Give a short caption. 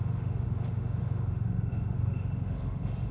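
Freight train rolling through a grade crossing, heard from inside a stopped car as a low, steady rumble.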